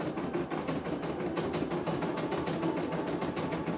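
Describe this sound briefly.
Computerized embroidery machine stitching a design: rapid, even needle chatter over the motor's hum.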